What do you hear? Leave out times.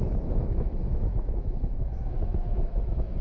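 Tram heard from aboard while running: a steady low rumble of the car and its running gear.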